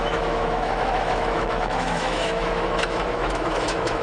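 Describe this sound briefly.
Skid steer loader running, heard from inside the cab.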